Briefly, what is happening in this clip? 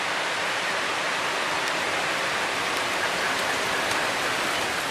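Steady rain falling, with many scattered drops ticking.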